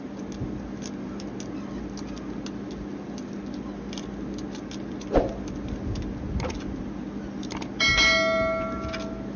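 Small clicks and knocks of hand work on a plastic electrical switchboard over a steady low hum, with one sharper knock about halfway. Near the end a loud bell-like ringing tone starts suddenly and fades over about a second and a half.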